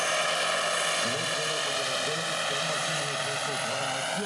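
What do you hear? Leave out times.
Radio-controlled scale model of a Eurocopter EC120 Colibri helicopter with a turbine flying past.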